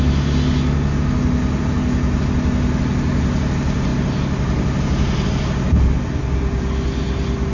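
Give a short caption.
Volvo truck's diesel engine heard from inside the cab.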